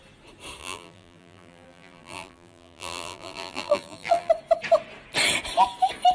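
Person laughing hard: breathy, high-pitched wheezing laughter in quick rhythmic bursts, starting about two and a half seconds in and growing loud toward the end.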